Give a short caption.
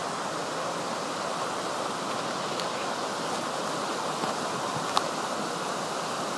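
Small mountain waterfall cascading over rock ledges: a steady rush of falling water.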